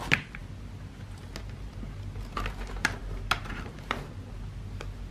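Handling noise on a bench: a cable scraping across a silicone mat with a burst of clicks at the start, then a few separate sharp clicks and taps, over a low steady hum.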